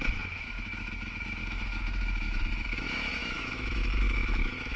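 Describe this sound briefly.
Honda CRF motocross bike's engine running at varying throttle as it is ridden along a dirt track, with a low wind rumble on the microphone.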